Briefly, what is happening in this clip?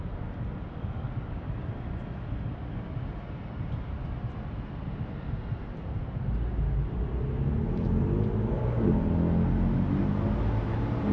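City street traffic with motor vehicles passing.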